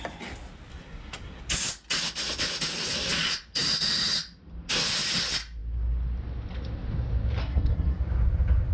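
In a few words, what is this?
air blow gun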